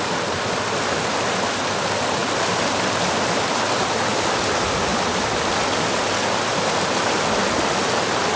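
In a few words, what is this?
water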